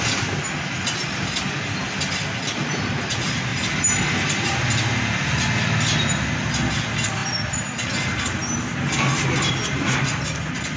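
Marker pen scratching and squeaking on a whiteboard in short strokes as words are written, over a steady background rumble, with a sharper tap near the end.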